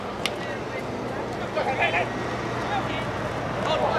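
Rugby field sound: faint shouts from players and spectators over a steady low hum, with one sharp click about half a second in.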